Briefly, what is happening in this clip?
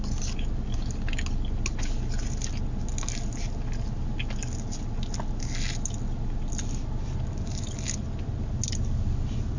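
A person chewing a mouthful of pita bread with hummus close to the microphone: many small crackling mouth clicks, over a steady low hum.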